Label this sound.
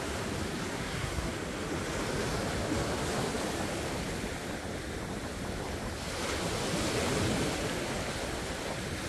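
ocean waves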